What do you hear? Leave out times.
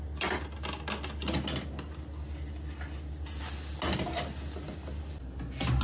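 Irregular clinks and clatters of a spatula, a frying pan and china plates at the stove, over a steady low hum.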